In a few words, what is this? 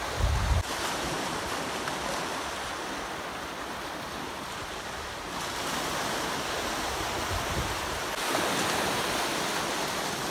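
ocean waves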